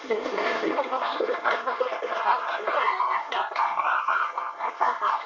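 A group of people laughing hard together, several voices overlapping throughout.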